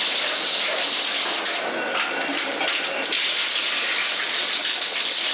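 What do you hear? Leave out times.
Belt-driven wood chipper with an electric motor running while it chips wood.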